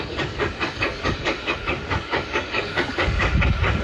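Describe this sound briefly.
Railway carriages rolling past, loud.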